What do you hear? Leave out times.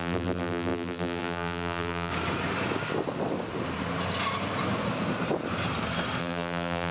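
Emergency vehicle sirens over road and engine noise.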